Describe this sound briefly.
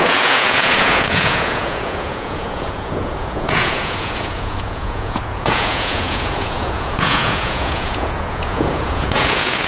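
ALDI 'Eruption' consumer fire-pot firework battery firing its shots one after another, about a dozen in all.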